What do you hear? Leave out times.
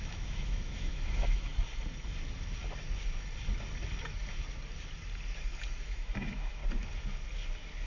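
Small boat underway: a steady low rumble with an even hiss of water and wind, and a few scattered light knocks.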